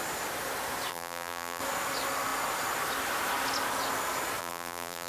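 Outdoor ambience: a steady background hiss with a faint high insect trill that stops and starts, a few faint short falling bird chirps, and a low hum that swells in the middle.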